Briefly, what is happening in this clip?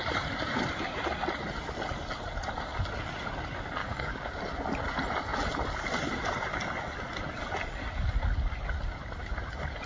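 White-tailed deer splashing as they run through shallow river water: a steady watery rush with many small splashes.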